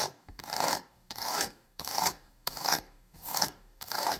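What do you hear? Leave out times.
Long fingernails scratching fast on a textured box.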